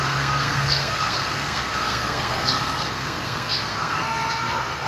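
Cats courting, with faint, drawn-out yowls: a low held tone about a second in, and another building from about four seconds in. Steady background noise and short high chirps, repeating about once a second, sound behind them.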